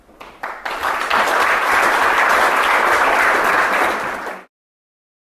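Audience applauding at the end of a talk: a few claps at first, building within a second to full applause, then cut off suddenly.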